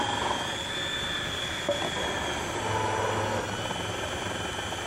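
Countertop food processor's motor running steadily with a high whine, its grating disc shredding a cucumber pushed down the feed tube. A single short click about one and a half seconds in.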